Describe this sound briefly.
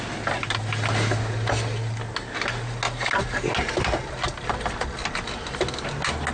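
Irregular plastic clicks, taps and rattles of wiring-harness connectors being handled and pushed together behind a truck's dash panel.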